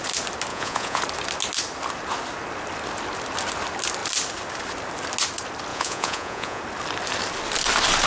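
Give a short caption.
Scattered sharp clicks and knocks, one or two at a time, from hard objects handled on stony ground.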